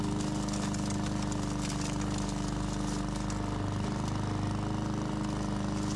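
PowerSmart 144cc OHV push lawn mower engine running at a steady governed speed while mowing in side-discharge mode, with an even, unwavering pitch.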